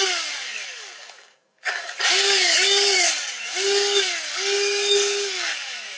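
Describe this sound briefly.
Cordless 18 V drill/screwdriver, converted to run from a laptop power supply, switched on and off in about ten short trigger bursts. The motor holds a steady pitch while running and its pitch falls as it winds down after each release.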